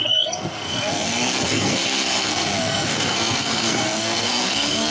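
Radio-controlled model airplane motor running, its pitch wavering slowly up and down over a steady rushing hiss. About a third of a second in, a short, loud high-pitched tone slides sharply upward.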